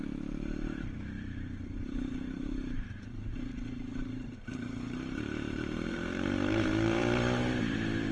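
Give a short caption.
YX pit bike's four-stroke single-cylinder engine ridden along a gravel track, revving up and easing off several times through the gears, with occasional clatter and knocks.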